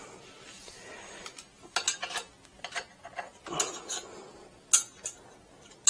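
Scattered sharp metallic clicks and clinks of a hand tool and metal parts knocking against a Voron 1.8 3D printer's aluminium extrusion frame as parts are pushed into place. The loudest click comes about four and a half seconds in.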